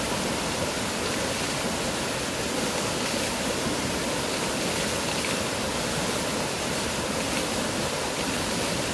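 Fast mountain river rushing over rocks: a loud, steady rush of whitewater that does not let up.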